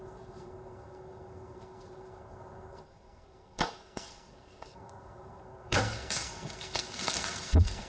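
Bow shot at a whitetail buck: a sharp snap about three and a half seconds in, then loud crashing and rustling through dry leaves as the deer runs off, with a heavy thump near the end.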